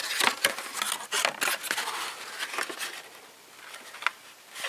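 Thin cardboard of a shotgun shell box being folded and pressed by hand along a freshly hot-glued seam. A quick run of short scrapes and crackles fills the first two seconds, then a few single taps and rubs follow.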